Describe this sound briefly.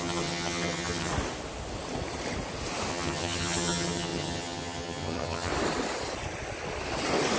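Sea surf washing onto the beach, rising and falling in slow swells, with wind gusting on the microphone.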